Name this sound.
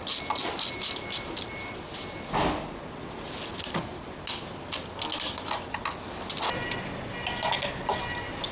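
ratchet wrench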